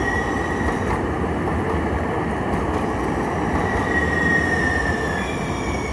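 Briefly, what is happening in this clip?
San Diego Trolley light-rail train passing, its rolling rumble swelling and fading.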